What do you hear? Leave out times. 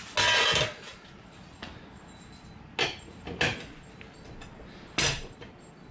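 Scattered metal clinks, clicks and knocks of hand tools and parts being worked on the rear of a jacked-up ATV.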